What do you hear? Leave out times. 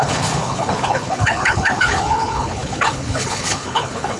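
Gold-laced Sebright bantam chickens clucking in short scattered calls.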